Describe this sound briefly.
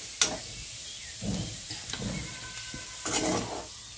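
Metal spatula scraping the kadhai and knocking against the pan and plate as cooked sabzi is scooped out and served: a scattering of faint scrapes and sharp taps.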